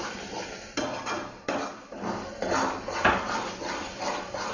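A metal spatula scraping and knocking against a metal kadai as a thick masala paste is stirred, in repeated strokes. One sharper knock comes about three seconds in.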